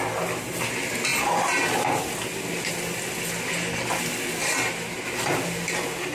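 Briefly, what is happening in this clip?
Metal plate and spatula clinking, knocking and scraping against a metal cooking pot as raw chicken pieces are tipped into the masala and stirred in. The sharp clinks come irregularly throughout.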